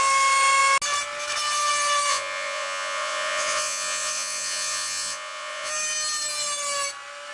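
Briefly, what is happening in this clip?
Handheld rotary tool with a pointed burr bit grinding along the groove of a steel blade: a steady high whine over a grinding hiss, the pitch sagging slightly as the bit bites.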